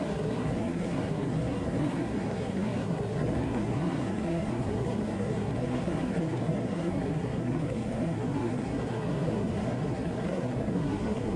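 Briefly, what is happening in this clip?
Helicopter heard from on board: a loud, steady drone of rotor and engine with a constant whine running through it.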